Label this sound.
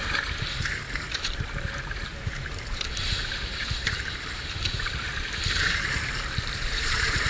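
kayak paddling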